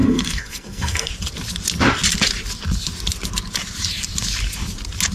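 Vinyl electrical tape peeling off the roll as it is wound around a bundle of wires, with faint irregular crackles and rustles.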